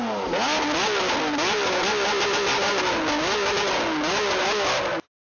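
Lamborghini Aventador SVJ's naturally aspirated V12 revved hard again and again, the pitch climbing and dropping in quick blips. It cuts off suddenly just before five seconds in. After a short silence a steady, loud test-tone beep starts.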